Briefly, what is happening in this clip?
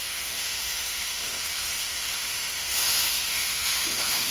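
Marinated chicken breast pieces sizzling in hot olive oil in a stainless steel pan, a steady frying hiss, while a spatula stirs them.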